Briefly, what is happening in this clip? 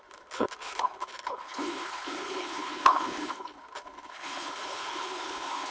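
Water swished in the mouth to rinse after brushing teeth.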